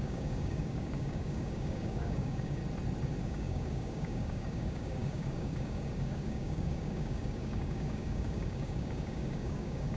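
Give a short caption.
Steady low rumble of an Embraer E175 regional jet heard from inside the cabin, its two General Electric CF34 turbofans running at an even, unchanging power.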